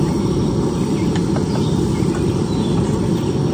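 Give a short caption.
Cakes frying in hot butter in a skillet over a gas camp stove burner: a steady sizzle and hiss, with a few light clicks of metal tongs against the pan.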